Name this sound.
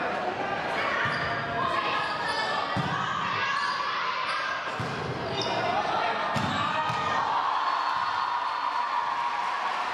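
volleyball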